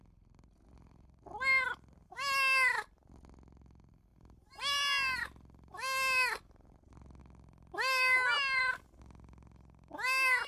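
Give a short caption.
Young kitten meowing over and over, calling for its mother or owner, about twenty calls that each rise and fall in pitch.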